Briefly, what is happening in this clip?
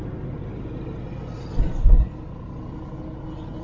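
Steady low rumble of a Suzuki Jimny driving on a town street, engine and road noise heard from on board.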